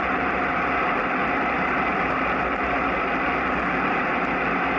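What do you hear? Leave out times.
Steady, loud rush of wind and road noise on a moving camera's microphone during a downhill ride at about 35 to 45 km/h, unchanging throughout.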